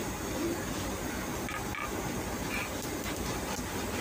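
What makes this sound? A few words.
basting brush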